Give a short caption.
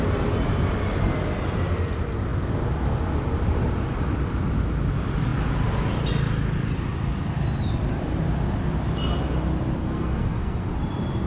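Busy city street traffic: vehicle engines running in a steady rumble.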